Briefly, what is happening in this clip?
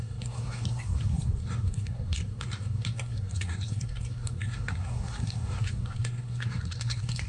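A small black poodle gnawing a dog chew: a steady run of small clicks and crunches from its teeth, over a steady low hum.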